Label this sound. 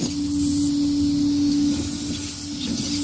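servo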